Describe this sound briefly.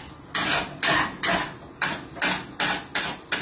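A cooking utensil stirring and scraping eggs around a skillet, a steady run of quick, irregular scrapes and light taps against the pan as the eggs are scrambled.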